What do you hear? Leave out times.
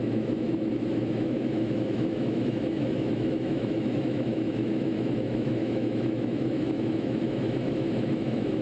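In-flight noise of a T-38 twin-turbojet chase plane heard from on board: a steady, unchanging drone of engine and rushing air.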